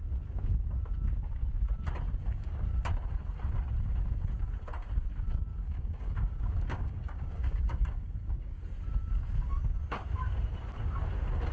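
Dump truck tipping its load: a low engine rumble under rocks and dirt sliding out of the raised bed, with scattered knocks and clatters as stones hit the pile. A faint short high beep recurs at intervals.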